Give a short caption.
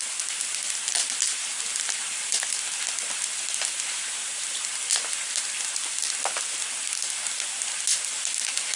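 Wood campfire of split logs burning: a steady hiss with frequent sharp, irregular crackles and pops, a few of them markedly louder.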